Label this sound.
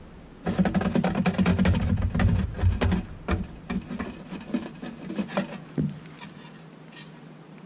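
wood stove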